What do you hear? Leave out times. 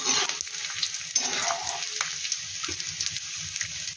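Gond (edible gum) crackling and sizzling as it fries and puffs in hot ghee in a steel kadhai on a low flame. A spatula stirs and scrapes through it a few times.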